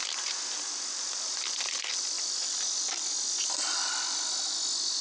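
Plastic card holders and sleeves clicking and crinkling a few times as a stack of trading cards is handled, over a steady high-pitched hiss.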